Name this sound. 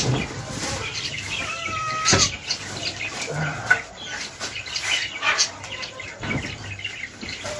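cat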